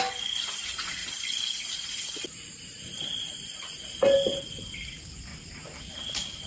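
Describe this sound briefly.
Crickets and other insects chirping steadily, with short repeated chirps at one pitch, while sharp knocks and clicks come now and then.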